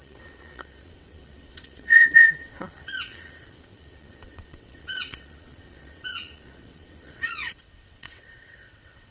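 A bird calling in the forest canopy: four short calls, each falling steeply in pitch, spaced one to two seconds apart. They follow two short, loud, high whistled notes about one and a half seconds in.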